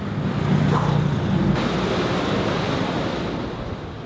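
Road traffic going past on a busy bridge: a wide rushing noise that swells and then slowly fades, with a low engine hum in the first couple of seconds.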